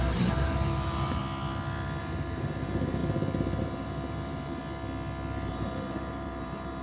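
Small 12-volt DC motor blower running steadily with a continuous electric hum and whine.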